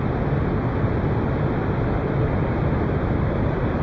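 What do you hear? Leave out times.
Steady, even background noise of the playing hall: room tone with no ball strikes or other distinct sounds.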